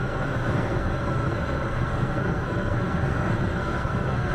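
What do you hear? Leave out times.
Harley-Davidson Softail's V-twin engine running steadily at highway cruising speed, its drone mixed with wind and road noise.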